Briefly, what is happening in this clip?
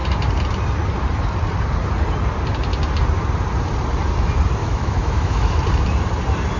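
Slow-moving freight train of coil steel cars and covered hoppers rolling past: a steady low rumble of wheels on rail, with a few short runs of clanking.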